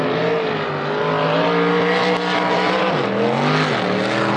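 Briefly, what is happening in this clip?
High-horsepower mud race truck engine revving hard, its pitch climbing and dropping again and again as the driver accelerates and lets off through the course.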